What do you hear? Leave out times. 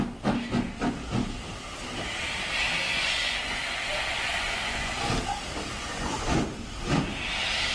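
Southern Railway S15 4-6-0 steam locomotive No. 825 pulling away with its coaches.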